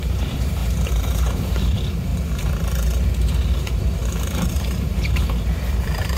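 Domestic cat purring steadily while being stroked, with a few faint ticks from handling.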